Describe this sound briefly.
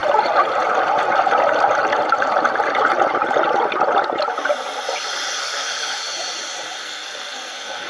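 A scuba diver breathing through a regulator underwater.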